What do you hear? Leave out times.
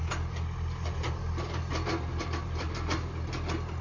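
Diesel engines of two Tata Hitachi crawler excavators running steadily while digging and shifting soil, with scattered light knocks throughout.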